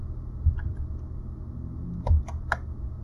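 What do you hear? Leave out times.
Typing on a computer keyboard.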